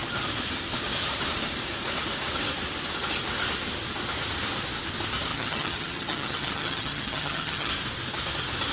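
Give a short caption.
Freight train of tank wagons rolling past, wheels clattering over the rails in a steady, dense rumble.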